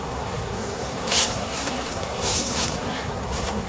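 Honeybees buzzing faintly and steadily around an open hive as frames of bees are moved over, with a couple of brief rustling noises about a second in and again around two and a half seconds.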